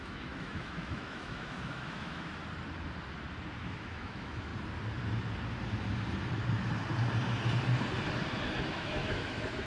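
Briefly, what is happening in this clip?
Düwag GT8S articulated tram passing close by: a steady rumble that builds as it approaches.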